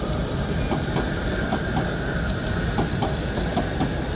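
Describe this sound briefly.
MX3000 metro train rolling past at close range: a steady rumble with a long run of wheel clicks over the rail joints.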